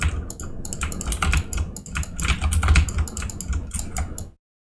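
Computer keyboard clicking in quick, irregular keystrokes, cutting off abruptly near the end.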